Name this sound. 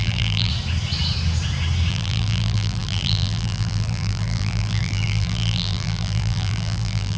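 birds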